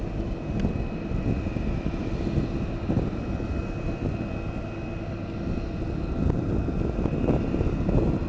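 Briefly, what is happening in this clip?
Steady low rumble of a moving vehicle with wind on the microphone and a faint steady whine.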